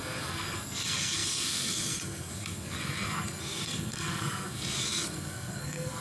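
Cooked lobster shells being cracked and peeled apart by hand: rustling crackles in bursts of about a second, with a sharp snap of shell about halfway through and a smaller one a little later.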